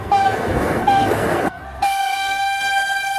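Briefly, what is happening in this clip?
A run of cut-together clips of electric trains passing at speed: locomotive horns sounding repeatedly, the first from an FS E.402 electric locomotive, with several long blasts dropping in pitch as the train goes by. Under the horns come the rumble and rattle of the passing coaches and freight wagons.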